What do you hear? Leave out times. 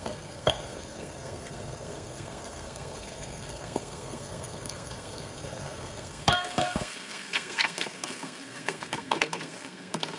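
Slotted metal spatula scraping and knocking against a metal kadai as snake gourd sabzi is stirred and sautéed, with the vegetables sizzling.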